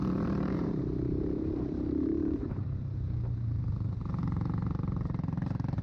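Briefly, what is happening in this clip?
ATV engine running under way, its pitch rising and falling repeatedly with the throttle.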